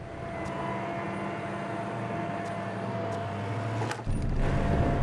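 Toyota pickup truck's engine running with a steady whine over it. About three and a half seconds in it gives way to a louder, deeper engine rumble.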